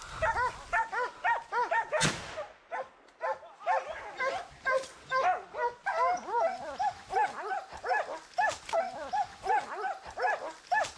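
A pack of hunting dogs barking hard and continuously at a wild boar they are holding at bay, several dogs overlapping in quick repeated barks. There is a single sharp crack a little over two seconds in.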